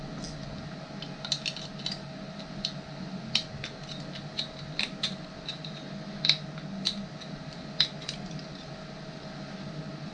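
A hand tool clicking and snipping on a hard 3D-printed plastic part: about twenty short, sharp, irregular clicks, over a faint steady hum.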